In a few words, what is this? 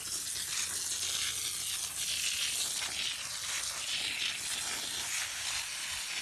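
garden hose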